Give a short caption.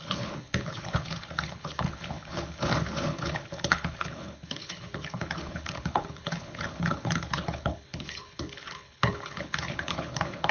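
Thick cake batter being beaten fast by hand in a glass mixing bowl: the utensil scrapes and taps against the glass in a quick, steady run of clicks.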